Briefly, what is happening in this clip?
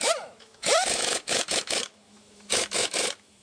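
Pneumatic impact wrench run in short repeated bursts, in quick groups of two to four, as wheel lug nuts are run on and off.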